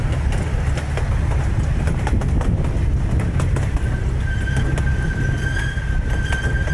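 Miniature park train rolling along its track, a steady low rumble with scattered clicks. About halfway through a steady high-pitched tone joins and holds.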